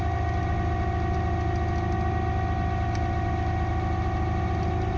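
Tow truck's engine running steadily while the winch reels in cable to drag a stuck pickup out of sand, with a steady whine over the engine hum.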